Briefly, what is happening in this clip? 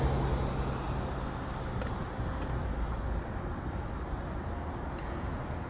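Road traffic with cars passing, over a heavy, uneven low rumble.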